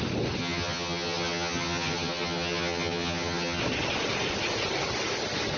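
Paddlewheel aerators churning the water of prawn ponds, keeping it oxygenated: a steady splashing wash.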